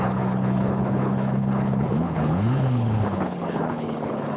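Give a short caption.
Trials car engine revving up and down under load as the car claws up a muddy grass slope.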